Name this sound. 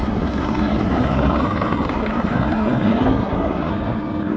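helicopter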